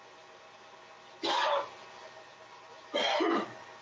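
A woman clearing her throat with two short coughs, about a second and a half apart, the second one louder.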